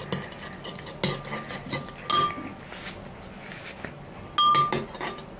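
Metal spoon stirring a slime mixture in a glass bowl, scraping and clinking against the glass. Sharper clinks with a brief ring come about two seconds in and twice near the end.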